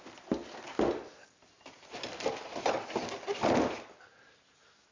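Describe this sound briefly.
Knocks and clunks of metal table-saw stand parts and molded pulp packing being handled and lifted out of a cardboard box.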